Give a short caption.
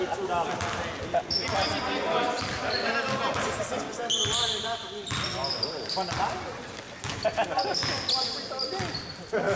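Basketball bouncing on a hardwood gym floor in a series of short knocks, with players' voices and calls echoing in the hall.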